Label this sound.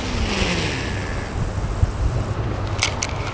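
fishing reel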